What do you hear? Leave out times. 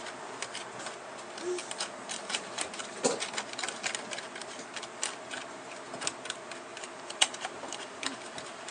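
Light, irregular clicking and tapping against a thin plastic candy-kit tray as candy dough is mixed and pressed by hand, with a sharper click now and then.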